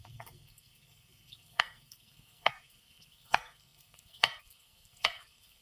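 Kitchen knife chopping a kohlrabi into chunks on a round wooden chopping board. Six crisp strokes come a little under a second apart, each blade hitting the board.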